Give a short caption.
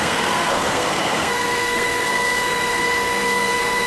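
Loud, steady aircraft engine noise with a constant high whine, as heard from aboard the filming aircraft.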